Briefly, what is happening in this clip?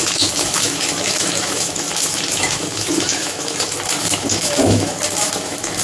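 Egg-coated bread slice deep-frying in hot oil in an aluminium kadai.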